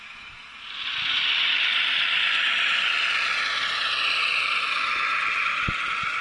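Kato N scale Chicago and North Western 400 train running close by on its track, the motor and wheels on the rails making a steady whir that grows loud about half a second in. There is a single click near the end.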